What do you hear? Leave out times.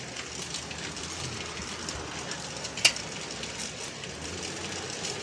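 Low, steady rumble of a moving vehicle's engine and tyres on a paved road.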